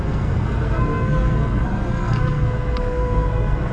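Steady low rumble of street traffic. A steady pitched tone is held for about three seconds from half a second in.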